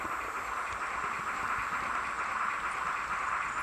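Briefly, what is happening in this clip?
H0-scale model of class 52 steam locomotive 52 8177-9 running along the layout, heard from a camera riding on the train: a steady hissing running noise that holds unchanged throughout.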